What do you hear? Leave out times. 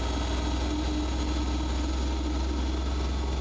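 Siemens iQ front-loading washing machine running mid-cycle, its drum motor giving a steady mechanical hum.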